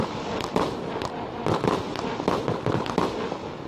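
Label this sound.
fireworks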